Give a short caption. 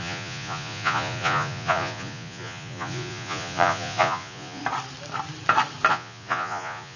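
Beaten egg frying and sizzling in a pan with mushroom masala while a metal spoon stirs it, knocking and scraping against the pan in many sharp, irregular clicks.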